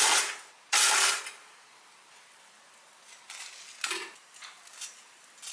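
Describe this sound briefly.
Kitchen handling sounds at a toaster: bread slotted into a two-slice toaster and a scattering of short clicks and knocks from the toaster and toast.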